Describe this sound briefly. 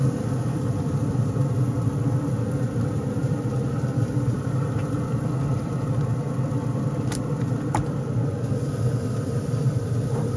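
A steady low rumble of an idling engine.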